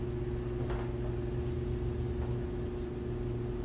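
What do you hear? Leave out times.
Black slotted spatula stirring ground meat and taco seasoning in a skillet.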